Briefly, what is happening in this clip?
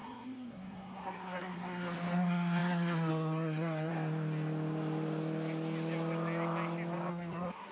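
Renault Clio race car's engine held at high revs as it drives hard through bends.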